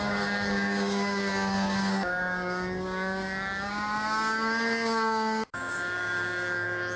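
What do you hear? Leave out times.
Model biplane's Super Tigre .46 two-stroke glow engine running in flight, a steady pitched engine note that slides up and down as the plane manoeuvres.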